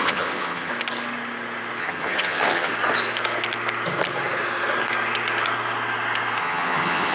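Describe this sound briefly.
A Freightliner M2 garbage truck's diesel engine idling and revving up and back down a few times.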